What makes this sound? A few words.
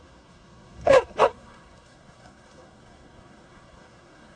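dog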